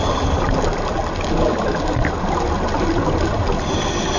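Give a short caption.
Underwater sound of a scuba diver breathing through a regulator.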